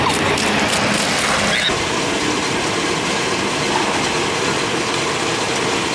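Outdoor ambient noise recorded by a camcorder. For about two seconds it is louder, with scattered clicks, then after an abrupt cut it turns into an even, steady hiss.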